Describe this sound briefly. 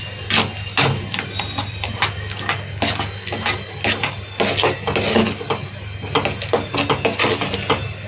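A metal spoon stirring thick oats and moong dal porridge in a nonstick pan: irregular scrapes and light taps against the pan, with a low steady hum underneath.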